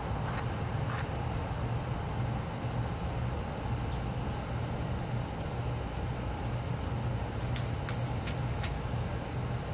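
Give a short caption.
Crickets chirring in a steady high-pitched drone, with a few faint sharp clicks here and there.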